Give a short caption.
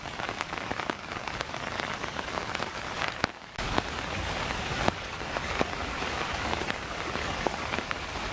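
Rain-swollen runoff stream rushing down a wooded hillside over wet leaves, with rain falling. A steady wash of water noise with scattered sharp little taps.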